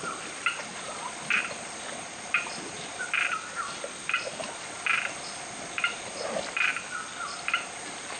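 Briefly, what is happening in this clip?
Steady chorus of insects.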